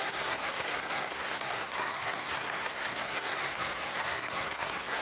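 A crowd applauding steadily: many hands clapping at once.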